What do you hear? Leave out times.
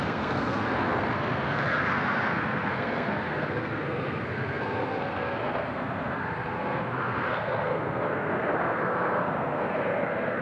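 F-35B's Pratt & Whitney F135 jet engine, with the lift fan engaged, during a short takeoff roll.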